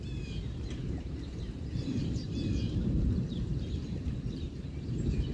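A low rumble of distant rolling thunder that swells and fades, with birds chirping over it in short repeated calls.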